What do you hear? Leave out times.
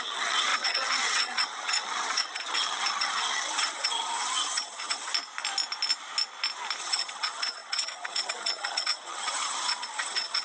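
Busy market ambience: a crowd of voices chattering, with frequent sharp clicks and clinks throughout.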